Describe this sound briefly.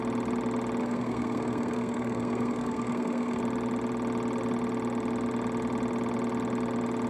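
Film projector running: a steady mechanical whir and rattle over a constant hum, unchanged throughout.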